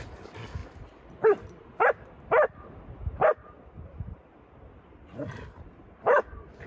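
A dog barking in rough play with other dogs: four sharp barks in quick succession, then one more a few seconds later.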